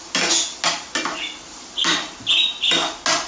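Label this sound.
spoon and pan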